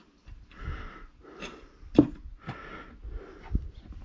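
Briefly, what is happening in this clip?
Plastic sawmill blade guard being handled and fitted against the mill's steel frame: an irregular run of knocks, clicks and scrapes.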